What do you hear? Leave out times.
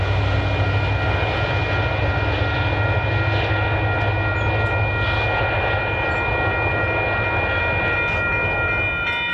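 A FrontRunner commuter train's MPI MP36PH-3C diesel locomotive passes with a low engine rumble, over the ringing of a grade-crossing bell.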